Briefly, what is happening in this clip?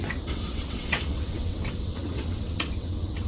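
Eating sounds from a man chewing noodles and meat.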